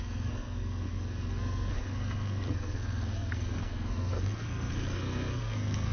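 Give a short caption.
Motorcycle engine running steadily, with the revs rising and falling a couple of times.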